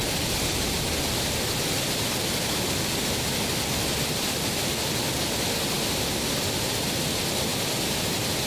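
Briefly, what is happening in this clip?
Fountain jets splashing into a stone basin: a steady rush of falling water.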